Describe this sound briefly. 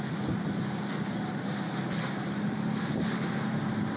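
Wind buffeting the microphone over rushing, choppy water, with a steady low motor hum underneath.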